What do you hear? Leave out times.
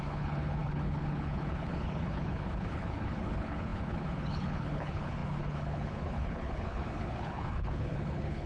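Steady low rumble of motor-vehicle traffic.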